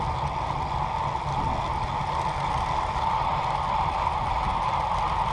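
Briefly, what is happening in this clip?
Road bike rolling at speed on asphalt, heard through a bike-mounted camera: steady tyre and wind noise with a constant hum and a rumble of road vibration through the mount.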